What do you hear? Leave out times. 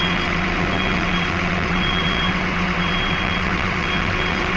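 Mercedes Axor 1829 refuse truck's diesel engine idling.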